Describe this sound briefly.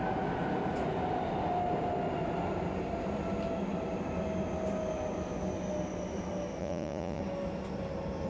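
Tokyo Metro 08-series subway car running, heard at the gangway between cars: steady wheel and rail noise under several traction-motor tones that fall slowly in pitch as the train slows.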